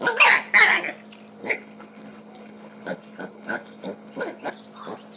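Mini pigs feeding from one bowl: two loud, sharp squeals about half a second and a second in, then a run of short grunts, about three a second.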